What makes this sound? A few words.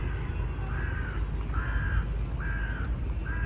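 crow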